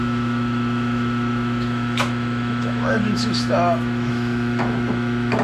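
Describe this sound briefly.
Steady electrical mains hum, with scattered light clicks and knocks of metal parts being handled on a lathe.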